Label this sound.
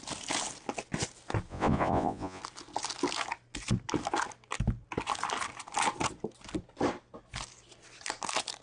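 plastic wrapper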